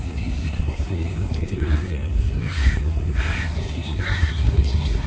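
A crow cawing about five times, short harsh calls roughly once a second starting about two seconds in, over a steady low rumble.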